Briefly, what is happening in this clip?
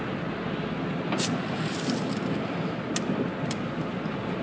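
Steady road noise inside a moving car: engine and tyre rumble while driving at moderate speed, with a few faint clicks.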